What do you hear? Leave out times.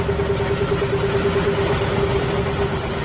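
Fishing boat's inboard engine running steadily, heard on board, with a steady whine over the engine drone.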